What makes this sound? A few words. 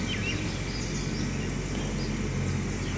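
outdoor ambience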